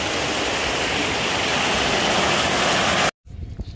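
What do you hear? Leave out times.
Rushing white water of a rocky river rapid, a steady loud wash close to the microphone.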